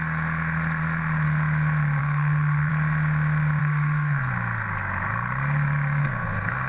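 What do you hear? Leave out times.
Dirt bike engine running as the bike rides a trail.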